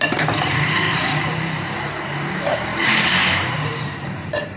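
A metal spoon knocking and scraping against an aluminium pot while scooping shredded chicken, with sharp clicks shortly after the start and twice near the end. Under it runs a steady rushing noise that gets brighter for a moment about three seconds in.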